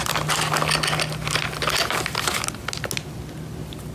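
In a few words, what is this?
plastic bag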